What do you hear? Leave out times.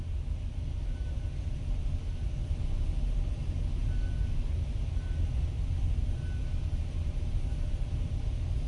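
Steady low rumble of city road traffic heard through glass, with faint short beeps now and then.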